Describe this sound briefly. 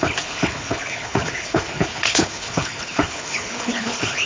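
Mountain gorillas moving among leafy vegetation: irregular crackling, rustling and snapping of stems and leaves.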